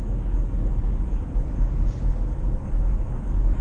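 Steady road and wind noise inside the cabin of a Mitsubishi Outlander PHEV at highway speed, running on electric power with its petrol engine not yet started.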